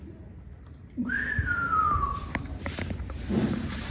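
A person whistling one falling note, about a second long, starting a little over a second in, followed by a light click.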